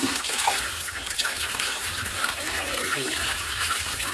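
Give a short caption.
Water running steadily from pipe spouts and splashing down onto a bamboo mat.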